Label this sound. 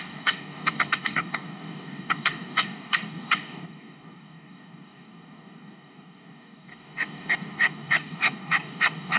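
turkey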